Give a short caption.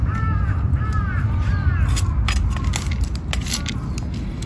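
Crows cawing outdoors in three short runs of repeated calls, over a steady low rumble. Sharp clicks and ticks are scattered throughout.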